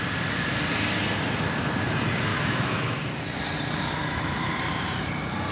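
Steady road-traffic noise, a continuous rumble of vehicles passing.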